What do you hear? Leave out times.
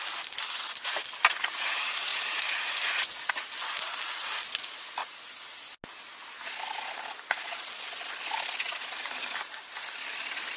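Wire wool scrubbing over a black-painted, hammer-dimpled aluminium sheet to rub the matte spray paint back off: a scratchy rubbing in uneven strokes.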